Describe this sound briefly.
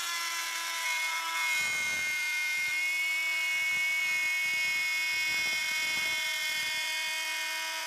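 A few light knocks.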